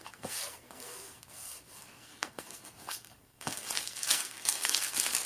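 Hands rubbing and smoothing a diamond painting canvas flat against the tabletop: soft, scattered swishing strokes. About two-thirds of the way in, a louder, denser rustling and crinkling of packaging begins.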